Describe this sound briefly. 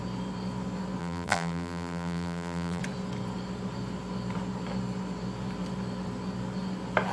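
A steady low hum runs under a few scattered light clicks and taps from biscuits and a spoon being handled in a glass dish.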